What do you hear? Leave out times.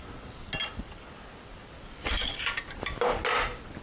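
Steel open-end wrenches clinking on the collet nut and shaft of a handheld router as the collet is loosened to take the bit out. The clinks and rattles are scattered.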